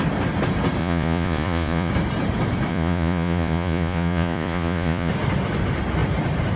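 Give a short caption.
Freight cars (covered hoppers, boxcars and wrapped-lumber cars) rolling past on the track: a steady, continuous rumble of steel wheels on rails.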